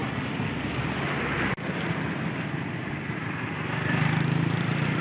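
Rainy street ambience: a steady hiss of rain and traffic on wet road, broken by a sudden brief drop-out just under two seconds in.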